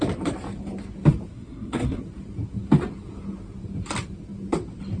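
Cardboard boxes handled on a table: a small product box is turned over and set down. About half a dozen light knocks and scrapes are scattered through it, the sharpest about a second in and again near three seconds.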